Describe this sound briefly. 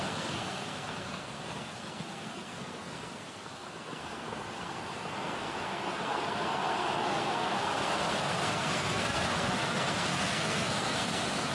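Ocean surf breaking on a rocky shore.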